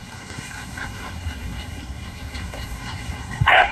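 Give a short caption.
XL American Bully puppies yipping and whining.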